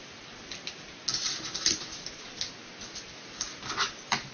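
Scattered light clicks and taps of small tools, parts and a bottle being handled on a tabletop, with a short cluster of clicks about one and a half seconds in.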